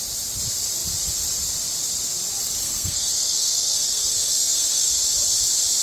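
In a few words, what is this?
cicada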